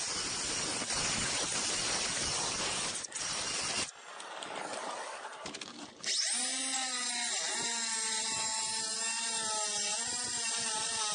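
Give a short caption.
Cordless DeWalt FlexVolt 60V cut-off saw cutting cultured stone, in three runs.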